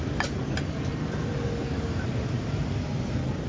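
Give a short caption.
Steady low rumble of street traffic.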